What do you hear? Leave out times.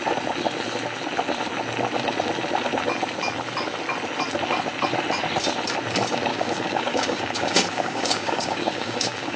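A pot of liquid boiling steadily, bubbling without a break.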